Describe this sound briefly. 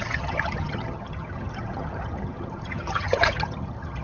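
Seawater washing over shoreline rocks.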